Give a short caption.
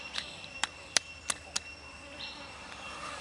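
Insects chirping in the forest: a steady high trill throughout.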